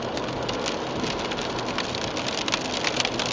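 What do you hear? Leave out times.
Rain hitting a car's windscreen and roof, heard from inside the cabin while driving, over the steady hum of road noise.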